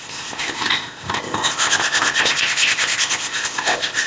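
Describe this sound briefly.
A cotton swab scrubbing rapidly back and forth over the tinplate body of a toy locomotive, making a dense, rasping rub. The swab is wetted with white spirit to lift the grime.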